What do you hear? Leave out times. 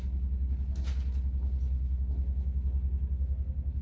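A steady low machine hum with a fast, even pulse.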